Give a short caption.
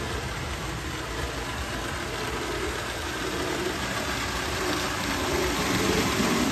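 Marx Army Supply Train tin toy locomotive and cars running on tinplate track.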